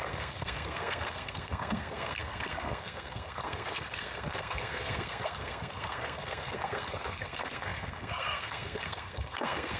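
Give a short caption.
Strong wind buffeting the microphone, with choppy lake waves splashing and slapping against a kayak's hull.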